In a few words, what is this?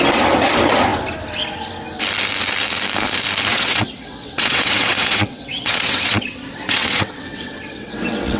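welding arc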